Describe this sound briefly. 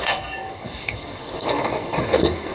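Small turntable parts being handled and set down on a towel-covered table: scattered light clicks and clinks.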